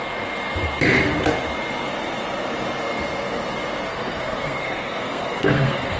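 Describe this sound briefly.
Hot-air blower of an LC3000C hot air welding machine running with a steady hiss, heated to its set temperature of about 400 °C and ready to weld.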